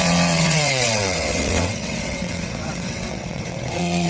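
Two-stroke chainsaw held at high revs, then its pitch falls away as the throttle is let off about a second in. It revs up again near the end.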